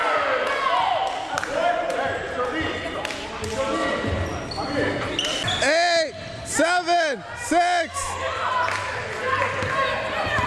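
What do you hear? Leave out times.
Live gym sound of a basketball game: a basketball bouncing on the hardwood court amid indistinct players' voices, echoing in the large hall.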